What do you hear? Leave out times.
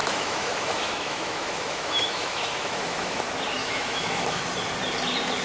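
Shallow creek water running.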